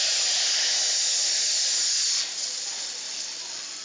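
Soaked, boiled fenugreek seeds dropped into hot mustard oil: a loud burst of sizzling as the water left in the seeds hits the oil, easing to a steadier, quieter fry about two and a half seconds in.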